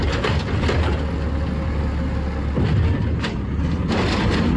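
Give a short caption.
Natural-gas Peterbilt 320 garbage truck with an Amrep automated side-loader arm.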